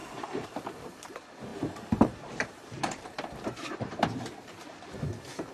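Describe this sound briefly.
Indistinct voices, with frequent irregular knocks and clatter of scuba gear, tanks and fittings, being handled on a dive boat's deck.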